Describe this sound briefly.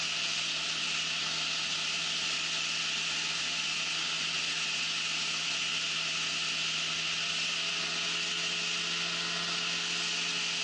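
Ultralight trike in flight: its engine running at a steady cruise under a constant hiss of rushing air, a loud, unbroken drone.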